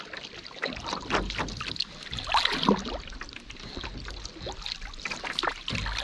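Canoe being paddled: the paddle dipping and pulling through the water, with water trickling and dripping off the blade between strokes.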